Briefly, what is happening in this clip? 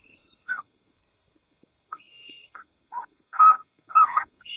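Short-toed eagles calling at the nest.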